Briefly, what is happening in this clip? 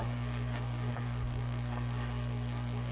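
Steady low electrical mains hum, with a few faint clicks and soft rustles of paper and pages being handled.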